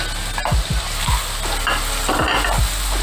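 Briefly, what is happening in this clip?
Chopped onion sizzling in hot oil with garlic and ginger in a non-stick wok, stirred with a wooden spatula, with scattered scrapes and taps against the pan.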